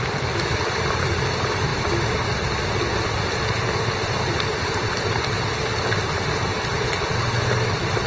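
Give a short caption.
Steady background noise, even and unbroken, with a few faint clicks.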